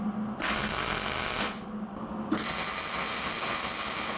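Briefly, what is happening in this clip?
Wire-feed welder arc crackling while welding steel square tubing: two short bursts.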